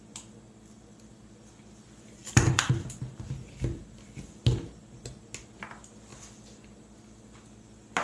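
Dull knocks and light clicks of tableware being handled on a wooden cutting board: a cluster of knocks about two and a half seconds in, more about three and a half and four and a half seconds in, and a short clatter near the end as a metal fork is picked up.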